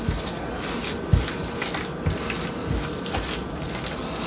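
A hand squeezing and mixing a wet minced-chicken mixture with raw egg in a steel saucepan: soft squelching, with a dull thud about once a second.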